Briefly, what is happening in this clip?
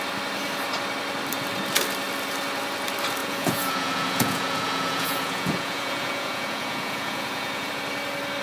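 Tractor engine running steadily to drive a Stanley Logger firewood processor, with sharp knocks and cracks as the guillotine splits hardwood logs and the split pieces clatter down the metal chute.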